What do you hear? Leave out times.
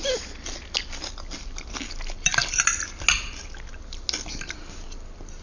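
Eating sounds: forks clinking and scraping on plates many times, with several short bursts of crunchy chewing.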